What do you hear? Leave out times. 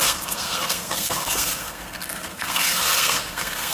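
Paper pages of a softcover photobook being turned and smoothed by hand: repeated rustling swishes and soft scrapes of paper.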